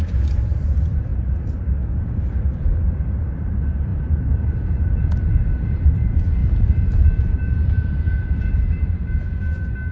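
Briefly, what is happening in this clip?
Freight train of autorack cars rolling past a grade crossing: a steady low rumble of wheels on rail.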